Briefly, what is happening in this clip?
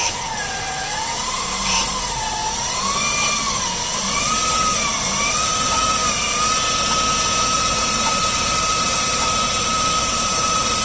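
Small CNC lathe with Teknic ClearPath axis motors machining a brass part.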